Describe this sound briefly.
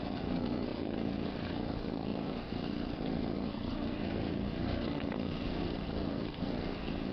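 Calico kitten purring steadily close up.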